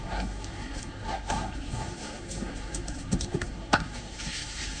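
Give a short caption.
A hand pressing wet Kalahari modelling clay onto a terrarium build and scooping more from a plastic tub: faint, scattered soft taps.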